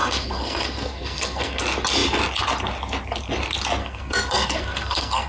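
Close-up eating sounds: metal spoons clinking and scraping on plates, with chewing of the gilo chatpate. A sharp clink about four seconds in is the loudest sound.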